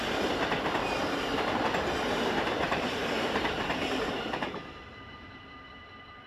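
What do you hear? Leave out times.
Level-crossing warning bells ring steadily while a double-deck electric passenger train passes at speed.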